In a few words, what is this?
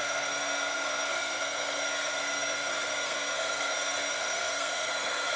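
heat tool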